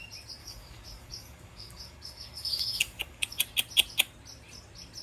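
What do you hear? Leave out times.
A one-day-old Isabel canary chick begging to be fed, giving thin, high peeps in short runs, many of them sliding downward.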